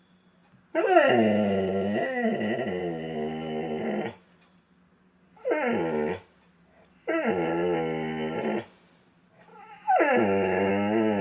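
A dog begging for food at the table with drawn-out, howling whines: four calls, the first about three seconds long, each wavering in pitch and dropping at its end.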